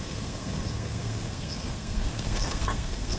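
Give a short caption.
Dark-eyed junco bathing in a shallow bird bath: a few faint small splashes of water, with several short high bird chirps.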